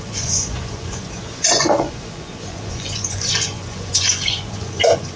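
Wooden spoon stirring flour and warm water into a shaggy bread dough in a stainless-steel bowl: soft wet squelching, with a sharp knock about two seconds in and two more near the end.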